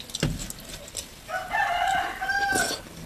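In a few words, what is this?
rooster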